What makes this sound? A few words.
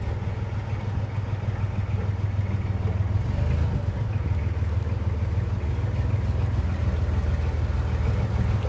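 forklift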